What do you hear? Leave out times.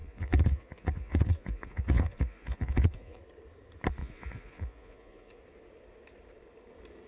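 Steady rolling hum of longboard wheels on asphalt, with wind on the microphone during a downhill ride.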